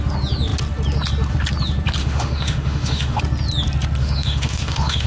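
Chicks peeping: short high peeps that fall in pitch, about two a second, with scattered sharp clicks over a steady low hum.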